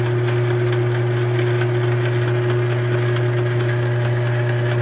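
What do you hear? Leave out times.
South Bend 9A lathe running under motor power in back gear, its change-gear train with the metric transposing gears meshing: a steady hum with a constant whine, running smoothly.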